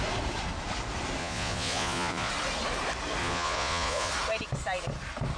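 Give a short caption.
Vacuum cleaner running steadily, its hose and crevice nozzle sucking along car seats and the floor.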